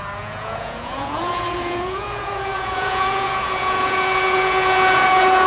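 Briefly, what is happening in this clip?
Brushless motor of an H-King Aquaholic V2 RC deep-vee racing boat whining as the boat runs on the water.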